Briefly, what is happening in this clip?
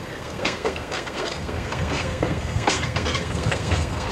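Diesel-hauled passenger train rolling along, heard from aboard the cars: wheels clicking over the rails at irregular intervals over a steady low rumble.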